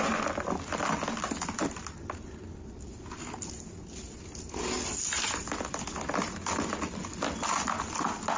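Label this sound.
sand crumbling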